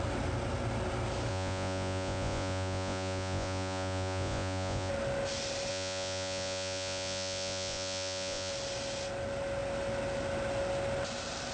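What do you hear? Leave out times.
Abplanalp through-feed surface grinding system for laminated steel E-cores running: a steady mechanical whir and hiss over a constant hum, dry grinding and brush cleaning stations at work.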